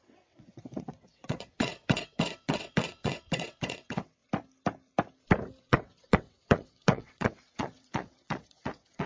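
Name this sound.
chopping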